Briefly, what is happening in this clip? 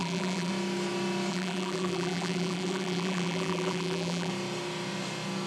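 Curved-rail stairlift's electric drive motor running steadily as the chair travels along its rail: a level, even hum.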